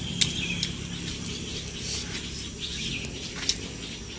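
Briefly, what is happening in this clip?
Rural outdoor ambience.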